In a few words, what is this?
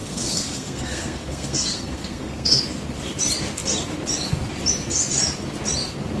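bird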